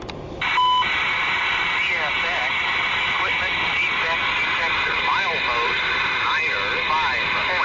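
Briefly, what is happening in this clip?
Railroad radio transmissions over a scanner, thin and hissy.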